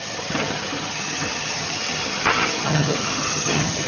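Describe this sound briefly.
Ty3-2 steam locomotive hissing steam as it moves off.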